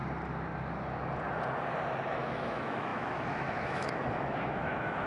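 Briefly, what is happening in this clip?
Jet engines of a landing Southwest Airlines Boeing 737, a steady loud engine noise as the airliner passes close on approach.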